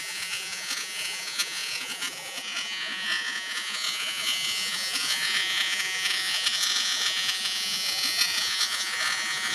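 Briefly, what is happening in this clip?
Small cordless electric pet clipper buzzing steadily as it trims the fur between a dog's paw pads.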